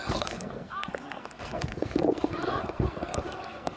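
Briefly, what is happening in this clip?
Live football-match ambience from the stands: players and spectators calling and shouting, with scattered sharp knocks.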